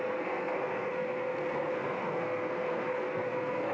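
Engwe X24 fat-tyre electric bike cruising flat out at about 31 mph: a loud, steady rush of wind over the handlebar microphone, with a steady whine from the bike held at one pitch.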